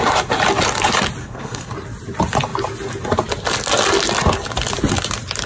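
Packaging of a Funko mystery-mini blind box being torn and crinkled in the hands: the cardboard box is ripped open and the foil bag inside is handled. It comes as a dense crackle, loudest in the first second and again about four seconds in.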